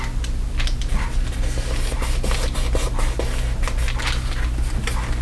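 Paper being handled and pressed down by hand: a run of small clicks, taps and rustles as a glued strip is smoothed into place and a sheet is folded over a page edge.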